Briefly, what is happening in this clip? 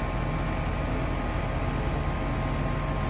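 Heat pump outdoor unit running in heat mode.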